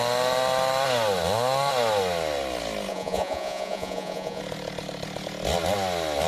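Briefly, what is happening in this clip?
Two-stroke chainsaw cutting through timber under load.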